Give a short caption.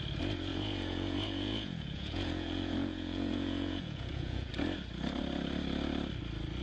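Dirt bike engine revving up and down continuously as the bike is ridden over a rough trail, with scattered knocks and clatter from the machine over the bumps.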